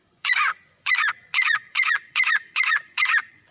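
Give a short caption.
Grey francolin calling.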